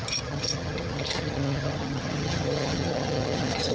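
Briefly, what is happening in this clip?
Small metal parts of a Toyota 5L's VE-type diesel injection pump giving a few light clicks as they are handled and fitted during reassembly, over a steady hum.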